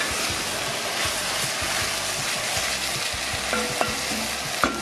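Sliced red onions sizzling in olive oil on high heat while a wooden spoon stirs them in an enamelled cast-iron pot, with a couple of knocks near the end.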